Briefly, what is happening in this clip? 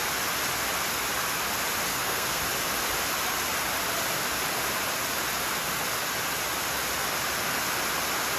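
Heavy rain pouring down in a steady, even hiss that holds level throughout.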